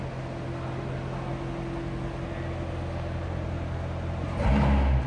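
Chevrolet Corvette Z06's supercharged V8 idling with a steady low burble, then revved briefly twice near the end.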